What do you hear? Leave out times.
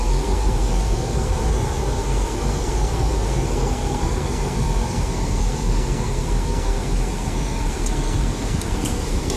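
Inside the cabin of a 2022 Chevrolet Captiva driving slowly in city traffic: a steady low engine and road rumble.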